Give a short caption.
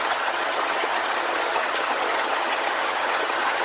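Steady rain falling: a dense, even hiss with scattered single drops ticking through it.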